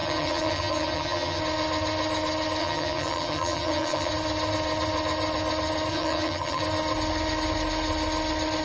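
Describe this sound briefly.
Mini lathe motor spinning up and running with a steady whine.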